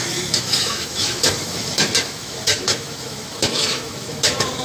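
Sliced onions and chicken sizzling in hot oil in a large wok, being fried until the onions turn brown. A metal ladle stirs them, clicking and scraping against the pan about ten times, every half second to a second.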